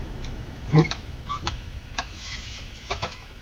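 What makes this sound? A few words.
vehicle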